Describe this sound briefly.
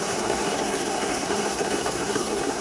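Milking machine's engine-driven vacuum pump running steadily, a constant even hum with no change in speed.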